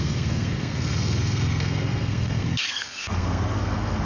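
A steady low engine hum, like a motor vehicle idling. It drops out briefly about three seconds in, when a short high, wavering sound is heard.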